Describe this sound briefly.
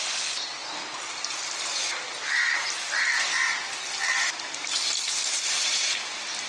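Batter-coated boiled egg pieces deep-frying in hot oil in a kadhai: a steady sizzle with crackling pops.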